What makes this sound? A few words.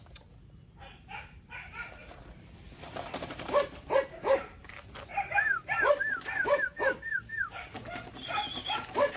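puppy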